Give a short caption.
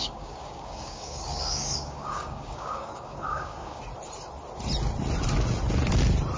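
Pine siskins at a tube seed feeder.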